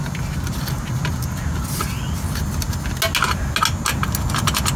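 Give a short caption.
Small metal clinks and clicks of a steel bracket and hand tools on a transmission pan bolt as a shift-cable bracket is fitted and tightened, coming in a few short clusters. A steady low hum runs underneath.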